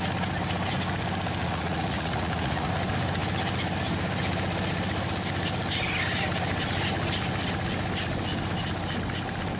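Engine running steadily with a low, even hum.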